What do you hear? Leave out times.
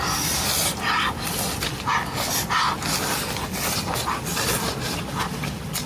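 Close-miked chewing and crunching as crisp lettuce leaves wrapped around cooked food are bitten and eaten, with wet mouth sounds.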